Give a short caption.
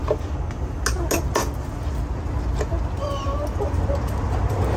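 Chickens clucking softly.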